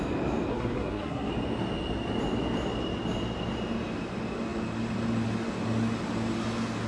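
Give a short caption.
New York City Subway cars running through an underground station with a steady rumble, overlaid by long, high, steady squeals of the kind wheels make on the rails.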